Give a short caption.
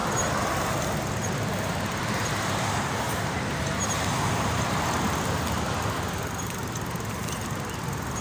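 Street traffic noise.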